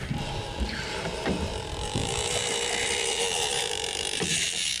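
Overhead fishing reel's spool spinning freely as the sinker and live bait drop toward the bottom, a steady whir with hiss that grows louder about four seconds in.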